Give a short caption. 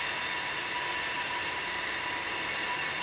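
Loaded coal hopper cars rolling past with loud flange squeal, the wheels screeching against dry rails on the curve.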